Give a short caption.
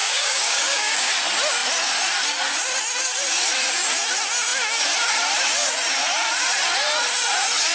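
A pack of 1/8-scale nitro off-road RC buggies racing, their small two-stroke glow engines revving up and down over one another in a constant buzzing whine.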